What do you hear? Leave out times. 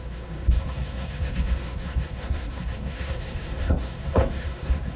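Soft cloth rubbing paste wax onto a bare wooden cutout, a faint scrubbing hiss in spells, with a few light knocks as the wood is handled on the mat. This waxing prepares the raw wood before a transfer goes on.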